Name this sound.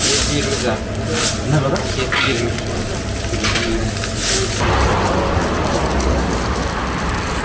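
shop ambience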